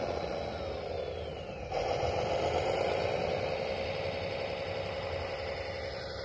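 A motor running steadily with a mid-pitched whine, getting suddenly louder about one and a half seconds in and then slowly fading.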